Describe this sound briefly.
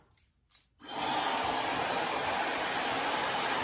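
Dyson Supersonic hair dryer blowing steadily.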